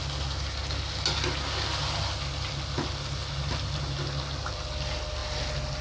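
Chicken and potato masala sizzling quietly in a kadai while being stirred with a metal spatula, with a sharp clink of the spatula against the pan about a second in.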